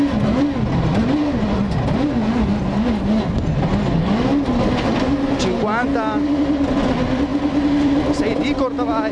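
Rally car engine heard from inside the cockpit while driving a gravel stage. The revs rise and fall several times in quick succession, then hold steady and high from about five and a half seconds in, over constant road noise from the loose surface.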